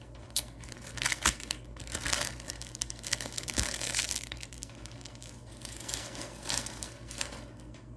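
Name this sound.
wrapper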